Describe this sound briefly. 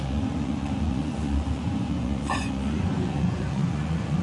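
Scattered knocks and clatters of steel bowls and utensils being handled over a steady low hum while a floury worktop is cleared.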